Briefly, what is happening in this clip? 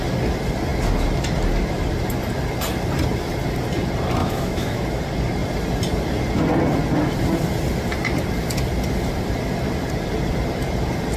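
Steady restaurant din with scattered light clicks of chopsticks and tableware while people eat.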